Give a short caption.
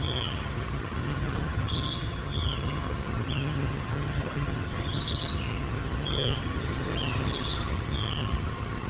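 Small birds calling, faint.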